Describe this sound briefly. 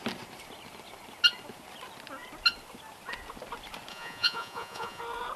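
Chickens clucking.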